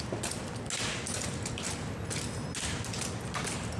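Drill rifles handled in a silent exhibition drill: sharp slaps of hands striking the rifles and metallic clicks and rattles of their parts, a handful of separate strikes at uneven spacing, the loudest about a second in.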